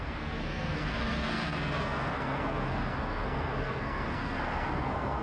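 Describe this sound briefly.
City street traffic: cars passing one after another, heard as repeated swells of tyre and engine noise.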